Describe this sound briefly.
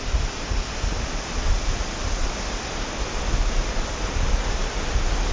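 Waterfall rushing with a steady, even roar.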